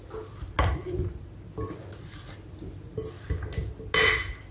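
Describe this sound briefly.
Wooden spoons stirring flour-coated raw potato strips in a glass bowl: soft scrapes and taps throughout.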